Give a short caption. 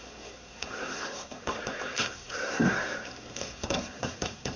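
Hand-applied high-gloss sticker being peeled, positioned and rubbed flat onto a board with the fingers.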